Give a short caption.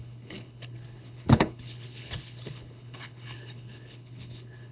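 Paper and cardstock being handled on a desktop: light rustles and taps.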